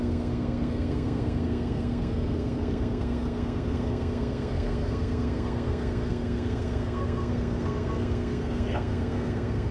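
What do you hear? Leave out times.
Old farm tractor engine running steadily close by at one constant speed, a low even drone that neither revs up nor slows down.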